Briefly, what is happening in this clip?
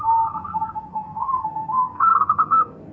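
Caged lure zebra dove (perkutut) singing its cooing call.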